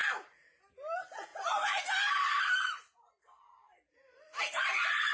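A young woman screaming at her friends in three loud outbursts with short pauses between them.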